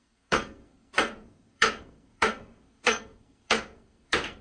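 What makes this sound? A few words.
hammer on anvil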